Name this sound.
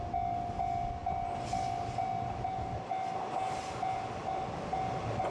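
crossing bell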